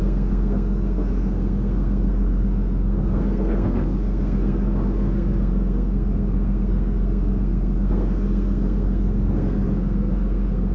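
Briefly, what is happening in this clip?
A fishing vessel's engine running with a steady low drone.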